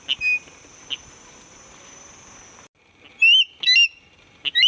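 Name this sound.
eagle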